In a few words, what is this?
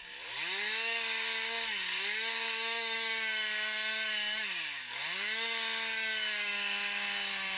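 chainsaw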